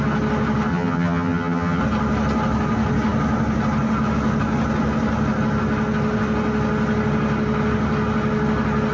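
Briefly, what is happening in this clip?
Plastic crusher machine running steadily with a loud, even hum.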